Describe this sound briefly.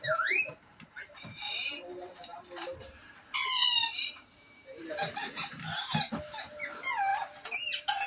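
Rose-ringed parakeet making a run of short squeaky calls that glide up and down in pitch.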